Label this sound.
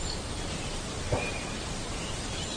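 outdoor ambience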